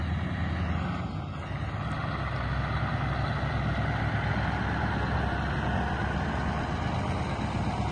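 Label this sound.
truck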